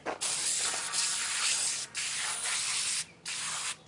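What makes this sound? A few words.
aerosol spray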